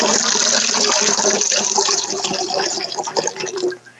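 Water poured from a cut-glass pitcher into the small metal bowl of a baptismal font, a steady splashing that thins to a broken trickle and stops near the end.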